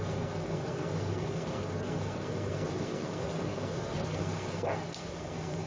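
Chopped vegetables starting to sizzle gently in a stainless steel pot on an induction hob: a steady hiss over a low hum, with a brief sound near the end.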